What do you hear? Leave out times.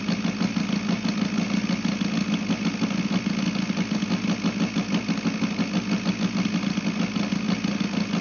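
Saito FA-170R3 three-cylinder four-stroke radial glow engine idling steadily, with a fast, even pulsing beat.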